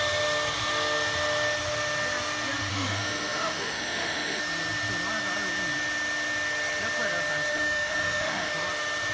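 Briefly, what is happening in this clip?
CNC wood router's spindle running with a steady high whine over a hiss as the bit cuts shapes out of a fibreboard sheet.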